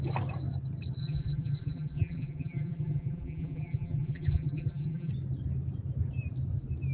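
Steady low drone of the excavator's diesel engine running across the river, with insects chirring in a pulsing high band.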